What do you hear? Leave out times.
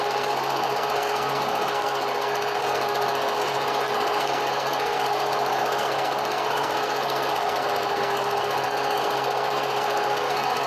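A small machine running steadily with a fast mechanical whirr, a constant mid-pitched hum and dense hiss, unchanging throughout.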